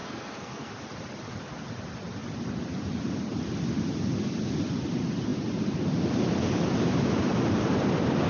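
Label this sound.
ocean waves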